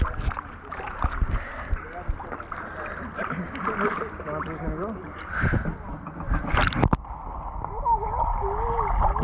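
Pool water sloshing around a camera at the surface, then a splash about six and a half seconds in as a child jumps off the diving board into the pool. After the splash the sound turns muffled as the camera goes underwater.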